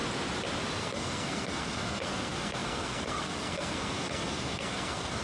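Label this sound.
ticking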